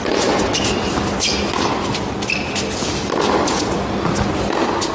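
Tennis ball struck back and forth by rackets in a rally on an indoor hard court: four sharp strokes about a second and a half apart, each ringing briefly in the hall. Short high squeaks of shoes on the court come between the strokes.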